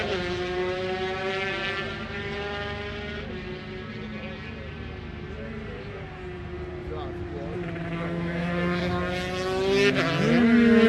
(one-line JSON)
{"title": "Unit 3 Within Snetterton Circuit, W Harling Rd, Norwich, United Kingdom - British Superbikes 2005 ... 125 qualifying ...", "date": "2005-07-09 13:00:00", "description": "british superbikes ... 125 qualifying ... one point stereo mic to minidisk ... time approx ...", "latitude": "52.46", "longitude": "0.95", "altitude": "41", "timezone": "Europe/London"}